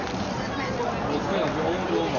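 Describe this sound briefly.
Indistinct background voices over a steady street hum, with a few sharp clicks.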